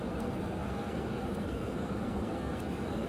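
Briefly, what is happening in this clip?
Steady hum inside a car cabin from the running engine and air-conditioning fan, with a few faint clicks.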